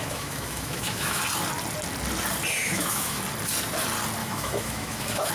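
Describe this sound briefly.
A spoon stirring a saucy curry in a stainless steel pan, with several separate scrapes and clinks against the pan and a wet sloshing of the sauce.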